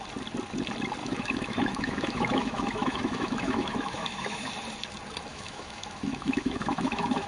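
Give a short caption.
Scuba diver breathing through a regulator, heard on an underwater camera.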